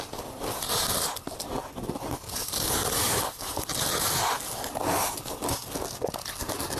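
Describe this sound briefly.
Close-up biting and chewing of soft, powdery freezer frost: a dense, irregular run of crisp crunches and crackles, bite after bite, without a break.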